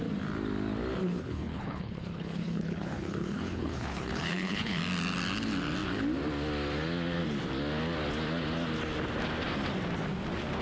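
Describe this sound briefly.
Racing engines revving up and down again and again, their pitch rising and falling as they accelerate and slow, with more than one engine heard at once at times.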